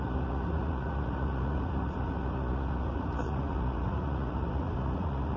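Steady low running hum inside a semi-truck cab, with a faint click about three and a half seconds in and a sharper click near the end.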